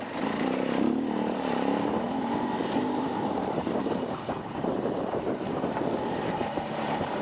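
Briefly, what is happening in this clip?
Dirt bike engine running close to the helmet camera while riding trail, its revs rising and falling with the throttle.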